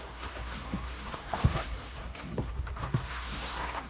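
Yellow PVC rain pants rustling and swishing as the wearer moves, with a few soft thumps of rubber boots on the floor, about one and a half seconds in and again near the end.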